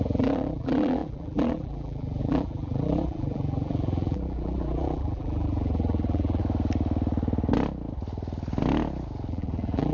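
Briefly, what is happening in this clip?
KTM 350 XC-F Six Days' single-cylinder four-stroke engine, its pitch rising and falling as the throttle is worked on and off, with frequent short clatters and knocks throughout.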